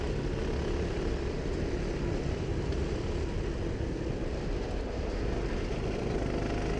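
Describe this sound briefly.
Go-kart engine running at speed close to the microphone, with a dense low rumble throughout.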